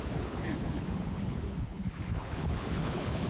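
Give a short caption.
Small Mediterranean waves breaking and washing up a sandy beach.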